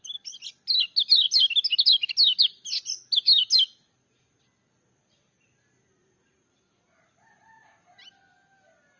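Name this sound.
white-eye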